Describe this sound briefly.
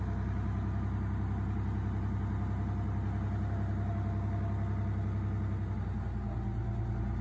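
Heavy diesel engine of earthmoving machinery running.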